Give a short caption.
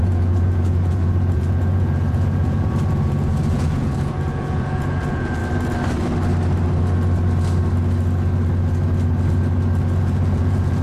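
Alexander Dennis Enviro400 Trident double-decker bus under way, heard from inside the passenger saloon.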